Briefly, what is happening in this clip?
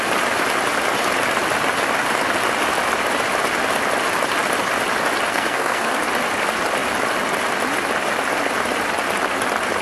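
Audience applauding, a steady dense clapping throughout.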